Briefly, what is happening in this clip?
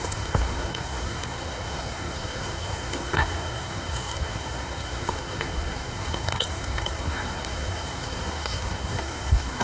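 Ceramic lids set one by one onto earthenware dizi crocks over a wood fire: a few separate clinks and knocks.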